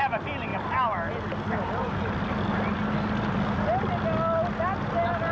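A small boat motor running steadily as a low hum, with people's voices and calls over it.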